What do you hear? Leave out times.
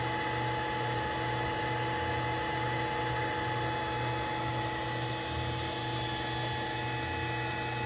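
Allen-Bradley MPL-B330P 460 V AC servo motor on a post-repair test run, turning with nothing on its shaft: a steady whine of several held tones over an evenly pulsing low hum.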